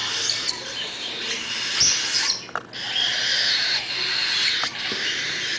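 Baby cockatiel chicks giving high, raspy, continuous begging calls. There is a sharp knock about two seconds in, followed by a brief lull before the calling resumes.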